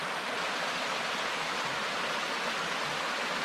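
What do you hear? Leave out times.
Shallow rocky creek rushing over stones in riffles, a steady, unbroken wash of moving water.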